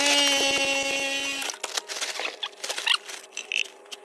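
A ratcheting PVC pipe cutter squeals steadily for about a second and a half as its blade shears through plastic drain pipe. Scattered light clicks and a few short squeaks follow.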